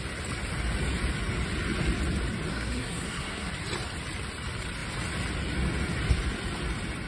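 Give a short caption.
Steady rain falling on a fishing shelter's fabric canopy, with a low rumble of wind.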